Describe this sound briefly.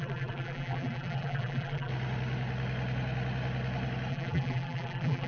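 Fishing boat's engine idling: a steady low drone with an even hum that does not change.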